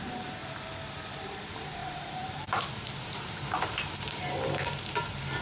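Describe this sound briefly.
Chickpea-and-cashew pakoda fritters deep-frying in hot oil in a stainless steel pan, a steady sizzle.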